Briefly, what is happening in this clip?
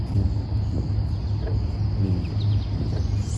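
Outdoor ambience.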